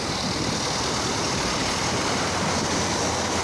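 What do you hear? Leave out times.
Wind rushing over the microphone, mixed with road traffic driving past.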